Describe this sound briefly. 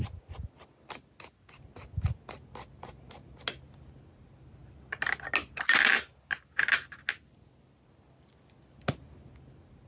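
Slime being squished, stretched and pressed by hand in a glass dish: scattered sticky clicks and soft squelches.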